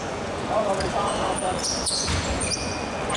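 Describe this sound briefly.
Basketball being dribbled on a hardwood court, with repeated low thuds, among many short high squeaks of sneakers on the floor and players calling out, all echoing in a large hall.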